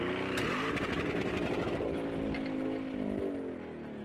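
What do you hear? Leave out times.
Audi RS6 C7's twin-turbo V8 revving hard through its exhaust, the pitch climbing and dropping several times.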